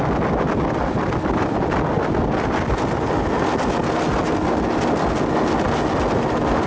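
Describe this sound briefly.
Pontoon boat's motor running steadily under way, with wind buffeting the microphone.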